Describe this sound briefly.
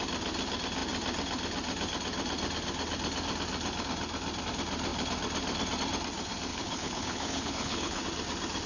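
Miniature steam donkey's vertical boiler hissing steadily with escaping steam.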